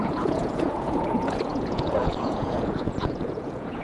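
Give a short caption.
Steady wind and handling noise on a handheld camera's microphone while walking on a path, with a few sharp knocks.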